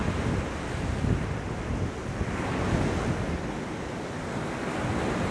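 Small sea waves breaking and washing up a sandy beach, with wind buffeting the microphone. The wash of a breaking wave swells about halfway through.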